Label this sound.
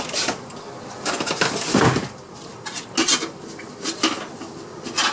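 packaging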